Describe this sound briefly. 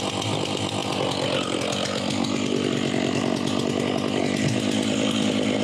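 Stihl MS660 two-stroke chainsaw running steadily with the chain brake on, with small shifts in tone. It is being left to run to burn off the fuel in its tank before seasonal storage.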